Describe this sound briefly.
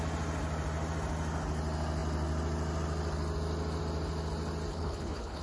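1945 Hough wheel loader's engine running while it loads dirt with its bucket.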